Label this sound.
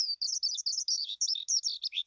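bird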